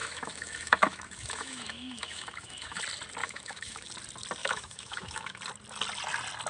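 Water poured from a bucket, trickling and splashing over whole raw chickens on a steel plate as hands rub and wash them. There is one sharper hit about half a second in.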